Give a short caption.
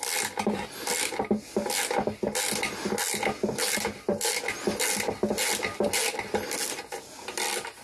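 Small twisted-wire brush scrubbing the perforated burner tube and burner base of a Vaillant gas wall boiler during cleaning.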